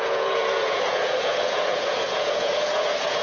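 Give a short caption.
O-gauge model freight train rolling by close at hand, its metal wheels making a steady rolling noise on the three-rail track.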